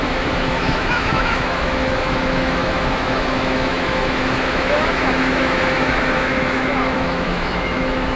新興區新江里, Kaoshiung City - Red Line (KMRT)
from Kaohsiung Main Station to Formosa Boulevard station